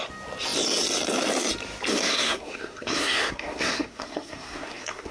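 A person panting through the mouth from the burn of very spicy tteokbokki, with four hissing breaths in and out over about four seconds. After that come quieter small clicks of chewing and chopsticks.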